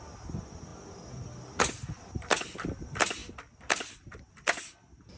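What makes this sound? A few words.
nail gun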